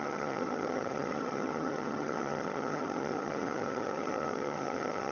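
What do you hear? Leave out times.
BMW E90 325i race car's inline-six engine running hard at high revs, heard from inside the cabin over wind and tyre noise.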